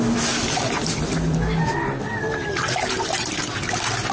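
Wet rayon fabric being kneaded and wrung out by rubber-gloved hands in a tub of mordant solution: squelching, with liquid splashing and dripping back into the tub in several short bursts.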